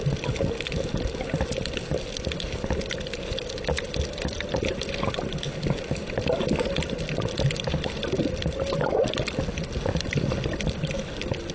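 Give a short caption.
Underwater sound over a coral reef picked up by a submerged camera: a steady hiss full of dense tiny clicks, with muffled water swirls that swell now and then.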